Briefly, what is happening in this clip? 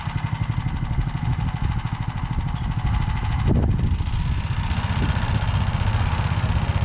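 Motor Sich two-wheel walk-behind tractor's engine running steadily under load as its rotary tiller works the soil, coming closer.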